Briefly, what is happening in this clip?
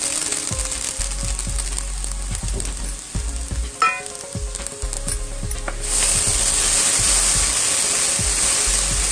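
Wet sira batter sizzling loudly in hot desi ghee in a steel kadhai as it is poured in and stirred. The sizzle fades.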